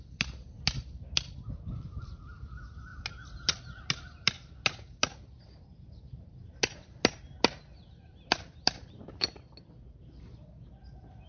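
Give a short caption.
Sharp knocks of a small hammer striking the back of a knife to drive it through a large striped catfish on a wooden chopping block.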